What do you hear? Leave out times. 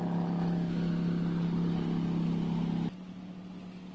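Jet boat engine running hard at speed with a steady engine note.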